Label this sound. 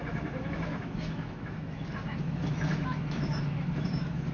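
bus engine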